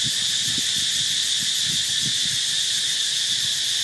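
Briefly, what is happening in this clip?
Steady high-pitched drone of an insect chorus, unbroken throughout, with a few sharp clicks scattered through it.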